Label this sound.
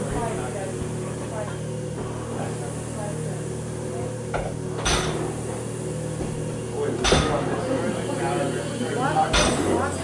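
gym equipment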